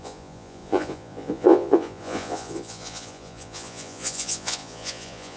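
A few soft knocks of items being handled, the loudest about one and a half seconds in, then the crackly crinkle of a plastic-sleeved decal packet being pulled out and handled.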